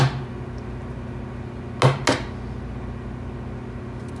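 Sharp clicks of a rigid plastic card holder being handled and snapped shut around a trading card: one click near the start, then two more about two seconds in, a quarter second apart. A steady low hum runs underneath.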